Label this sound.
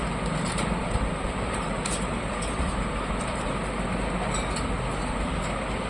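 background noise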